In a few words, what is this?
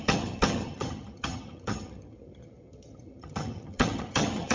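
power hammer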